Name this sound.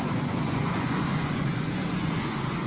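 vehicle engine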